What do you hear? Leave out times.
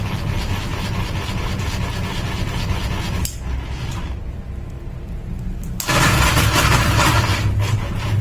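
Ceiling fan running with a low hum while its spinning blades brush against a sheet of paper held into their path, a steady fast rasping flutter that shows the blades wobbling.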